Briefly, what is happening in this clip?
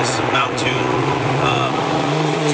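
A steady mechanical hum of several held low tones, under a man's voice.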